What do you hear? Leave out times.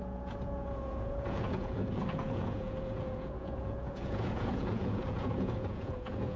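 Skid steer loader's engine running steadily with a constant whine.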